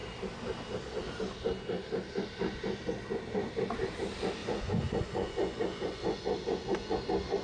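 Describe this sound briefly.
Narrow-gauge steam locomotive hauling a train away.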